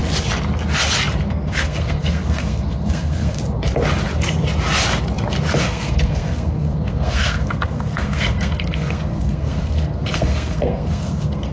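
Jalapeno popper cream cheese filling being stirred by hand in a bowl: irregular soft scraping and squishing, with a few light knocks of the utensil against the bowl.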